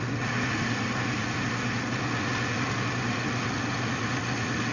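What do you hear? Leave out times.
Metal lathe turning a steel rifle barrel while a carbide tool takes a light skim cut.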